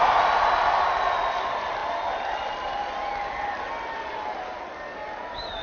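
Audience applauding, loudest at first and dying away gradually.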